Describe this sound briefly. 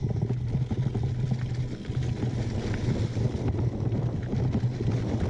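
Mountain bike rolling along a dirt singletrack, tyres crunching over leaves, roots and rocks while the chain and frame clatter. A steady low buzz runs underneath.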